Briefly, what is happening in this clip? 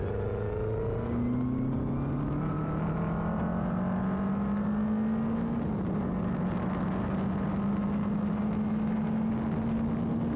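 Single-seater racing car engine running and pulling up through the gears.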